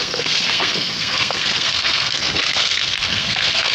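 Dry reeds and marsh grass rustling and crackling in quick irregular bursts as someone pushes through them on foot.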